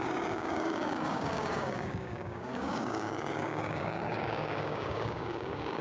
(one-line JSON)
{"title": "Tempelhofer Feld, Berlin - noisy kite", "date": "2018-10-03 17:35:00", "description": "a kite is rattling in the wind (which unfortunately also hits the microphones)\n(Sony PCM D50)", "latitude": "52.48", "longitude": "13.40", "altitude": "47", "timezone": "Europe/Berlin"}